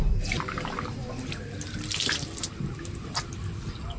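Water running from an outdoor wall tap and splashing as a man washes his face with cupped hands, in irregular splashes, the loudest about two seconds in.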